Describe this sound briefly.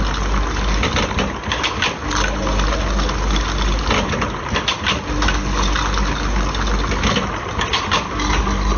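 Tablet-counting and tin-handling packaging line running: a steady clatter of sharp clicks and rattles as tablets drop into metal tins and the tins knock along a stainless-steel conveyor.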